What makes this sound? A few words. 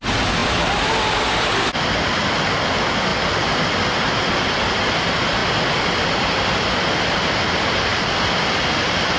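waterfall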